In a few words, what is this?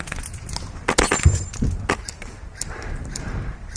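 airsoft rifle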